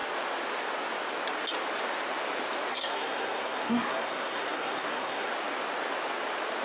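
Two sharp metallic clinks of a metal fork against a stainless steel camp pot, about one and a half and two and a half seconds in, over a steady rushing background noise, with a brief low hum from the eater a second later.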